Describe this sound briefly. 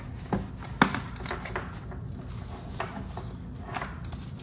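Hands handling a cardboard box and a cloth mouse bag.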